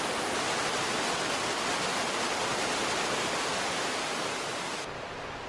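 Rushing river and waterfall: a steady, even rush of water that eases off slightly, then cuts to a much quieter, softer background hiss about four and a half seconds in.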